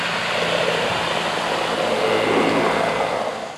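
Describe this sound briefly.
Engine of a passing motorboat.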